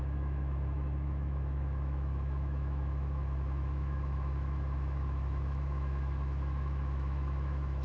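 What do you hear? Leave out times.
Massey Ferguson 3690 tractor engine heard from inside the cab, running steadily under load while pulling a six-furrow wagon plough.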